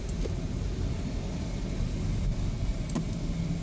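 Car cabin noise while driving slowly: a steady low rumble of engine and tyres on the road, with one sharp click about three seconds in.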